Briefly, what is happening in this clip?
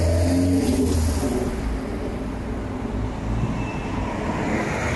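Road traffic passing close by on a city street.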